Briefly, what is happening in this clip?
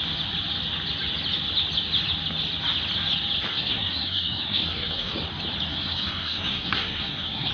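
A large flock of four-day-old chicks peeping without a break, a dense mass of high, short cheeps, with a faint steady hum underneath.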